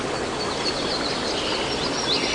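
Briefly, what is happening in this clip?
Water running steadily, like a stream.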